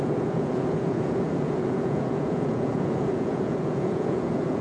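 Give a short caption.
Jet airliner cabin noise in cruise: the steady rush and drone of the engines and airflow heard from inside the cabin, with a constant low hum running under it.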